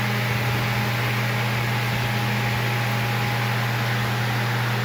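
A fan running steadily: a constant low hum with an even rush of air.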